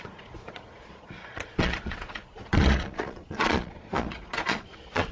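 uPVC balcony door being pushed shut and its lever handle worked to lock it: a run of thunks and clunks, the loudest about two and a half seconds in.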